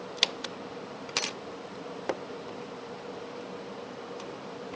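Sharp clicks and snaps from a mobile phone's housing being worked apart by hand, a handful of them in the first half, the loudest about half a second in, over a steady faint hum.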